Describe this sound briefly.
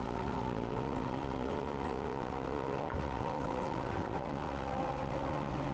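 Onboard running sound of a JR West 201 series chopper-controlled electric train: the motor whine rises in pitch as the train accelerates.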